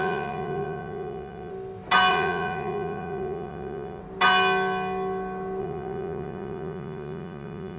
Ven. de la Geôle, Sauveterre-la-Lémance, France - Bells at 12.00 – Cloches de midi.
Insectes, oiseaux (hirondelles et pigeons) voitures distantes, cloches.
Insects, birds (sparrows and pigeons) distant cars, bells.
Tech Note : SP-TFB-2 binaural microphones → Sony PCM-M10, listen with headphones.